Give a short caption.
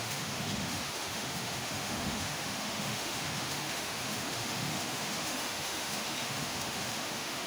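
Steady rainfall: an even hiss with scattered sharper drop ticks.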